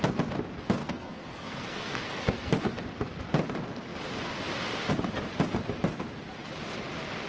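Aerial fireworks display: shells bursting in an irregular run of sharp bangs, some in quick clusters, over a continuous rushing noise.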